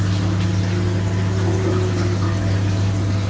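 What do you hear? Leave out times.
Reef aquarium running: a steady low hum from its pump with water trickling and circulating through the tank and sump.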